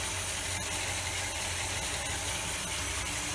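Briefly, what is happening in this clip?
A yacht's small inboard engine idling steadily just after starting, heard close up in the open engine compartment.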